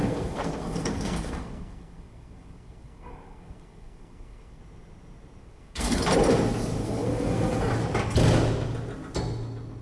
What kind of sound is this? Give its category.
Sound effects > Other mechanisms, engines, machines